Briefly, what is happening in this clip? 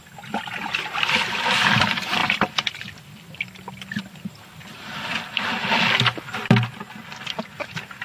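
Muddy water splashing and sloshing in irregular bursts as hands scoop through shallow canal mud.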